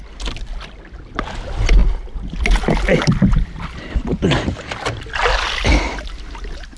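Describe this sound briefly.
A large hooked marlin thrashing alongside a small wooden boat: water splashing, with several sharp knocks against the hull.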